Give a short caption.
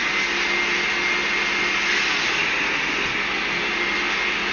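Thomas washing vacuum cleaner running steadily with its upholstery nozzle drawn over fabric chair cushions, sucking up spray water.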